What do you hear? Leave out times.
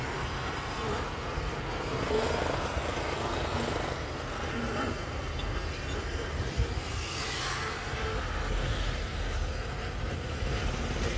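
Steady low rumble of road and engine noise inside a moving car, with a couple of brief knocks.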